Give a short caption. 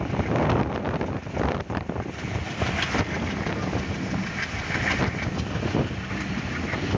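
Wind rushing over the microphone at the open window of the moving Nilsagar Express, over the running rumble of the train with frequent irregular clatter from its wheels on the track.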